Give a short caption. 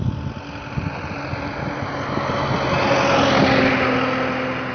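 A vehicle passing by.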